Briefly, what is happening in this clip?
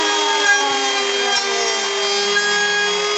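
Small power tool cutting a mortise in a wooden window frame.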